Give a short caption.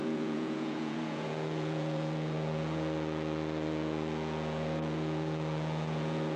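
Cabin noise of a Britten-Norman Islander in flight: its twin Lycoming IO-540 piston engines running steadily.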